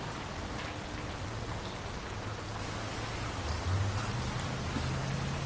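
Steady, even hiss like static, with a faint low hum coming in about four seconds in.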